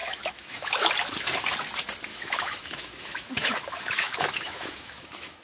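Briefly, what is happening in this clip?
Water splashing and sloshing in a shallow stream, mixed with the rustle and scrape of leafy undergrowth, in uneven bursts.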